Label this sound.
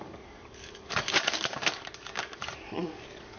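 plastic bag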